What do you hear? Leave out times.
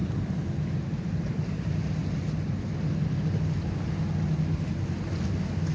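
Steady drone of many motorboat engines running together out on the lake, with wind on the microphone and choppy water.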